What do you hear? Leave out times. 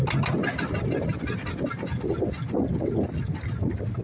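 Small wooden boat's engine running steadily while the boat is under way.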